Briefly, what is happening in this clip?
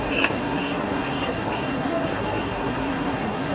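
A bald eagle calling.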